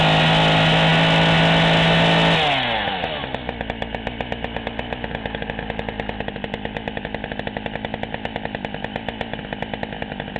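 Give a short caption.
McCulloch FR4618 two-stroke chainsaw running with the chain in free air.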